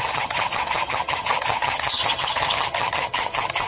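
Rapid, continuous clicking of airsoft gunfire, about ten clicks a second, with a steady high tone underneath.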